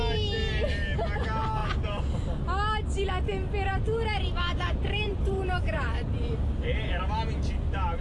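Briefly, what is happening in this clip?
Steady low rumble of a camper van driving on the road, heard from inside the cab under a woman's talking and laughter.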